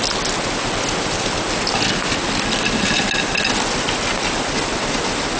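A small pet rodent scurrying through wood-shaving bedding: faint rustling and scratching, with a quick cluster of sharp clicks a little past halfway.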